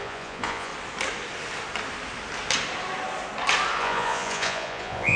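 Ice hockey play in an arena: scattered sharp clacks of sticks and puck. Near the end a steady high tone sets in over a louder surge.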